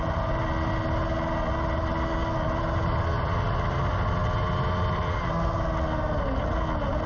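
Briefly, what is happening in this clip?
Engine running hard at steady high revs, heard onboard at speed over a dense rushing noise.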